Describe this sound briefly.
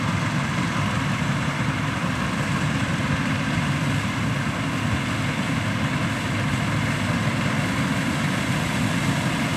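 Combine harvester at work cutting rapeseed, its engine and threshing machinery running as a steady drone with faint steady whines on top.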